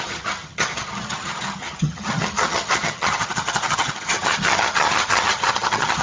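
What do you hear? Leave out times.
Fingernails scratching a soft black drawstring pouch in quick strokes.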